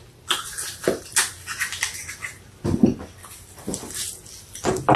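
Close-up eating and handling sounds: soft chewing and scattered small clicks and rustles as a plastic-gloved hand picks up a roasted oyster in its shell, with a louder burst near the end.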